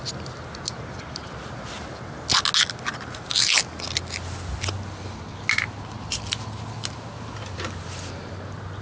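Plastic screw lid of a Berkley PowerBait dough-bait jar being twisted open and handled: a few short crackling clicks and scrapes, the loudest about two and a half and three and a half seconds in, then smaller ones.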